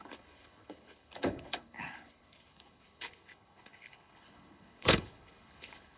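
Car door of a junked Ford Taurus being handled and pushed shut: a dull thump about one and a half seconds in, a couple of smaller knocks, then a louder thump about five seconds in.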